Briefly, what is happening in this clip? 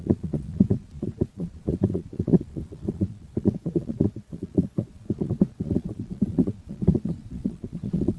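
Wind buffeting the camera microphone: an irregular low rumble in gusts that rises and falls constantly.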